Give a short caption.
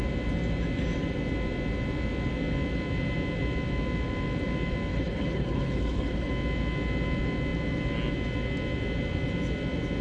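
Jet airliner cabin noise in flight.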